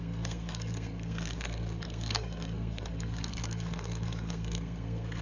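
Clear plastic packet crinkling as a pack of paper ephemera pieces is opened and handled: many small irregular crackles over a steady low hum.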